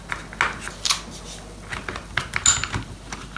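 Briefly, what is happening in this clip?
Plastic side cover of an electric pole-saw head being pressed and seated by hand over the chain and bar: scattered clicks and knocks with rubbing in between.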